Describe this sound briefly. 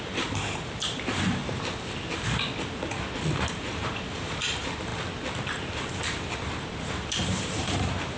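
A man eating rice by hand from a banana leaf: chewing mouthfuls, with irregular short clicks and rustles as his fingers gather and mix the rice on the leaf.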